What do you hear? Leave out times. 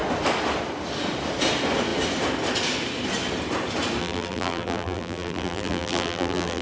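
London Underground Piccadilly line 1973 Stock train running into the platform, a loud rumble of wheels on rail with rapid clattering.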